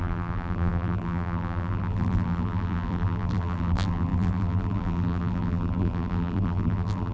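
Steady low rumble of road traffic, with a few short high chirps over it.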